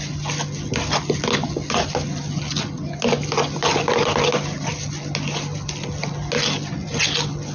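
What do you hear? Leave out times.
A metal spoon stirring thick lotion in a bowl: wet squelching and scraping with quick clicks against the bowl.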